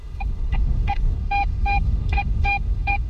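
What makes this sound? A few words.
metal detector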